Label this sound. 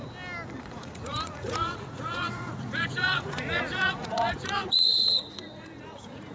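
whistle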